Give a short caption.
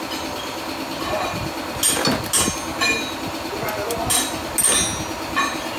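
Tools knocking and tapping on metal fittings during boat steering installation.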